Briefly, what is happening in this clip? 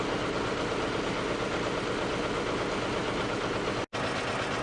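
John Deere 820 two-cylinder diesel tractor engine idling steadily, with a few very short breaks in the sound.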